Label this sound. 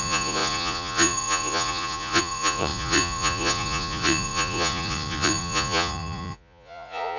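clock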